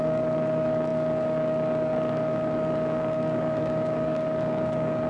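Steady drone of a KR-2S light aircraft's engine and propeller at cruise, heard inside the closed cockpit as an unchanging hum with hiss.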